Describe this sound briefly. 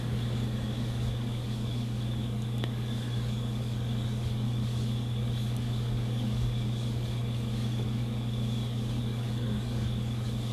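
A steady low hum with a fainter high whine above it, unchanging: background room or equipment noise.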